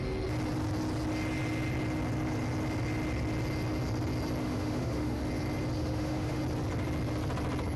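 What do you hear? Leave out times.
Loud, steady drone of an aircraft in flight, a dense low rumble with a steady hum running through it.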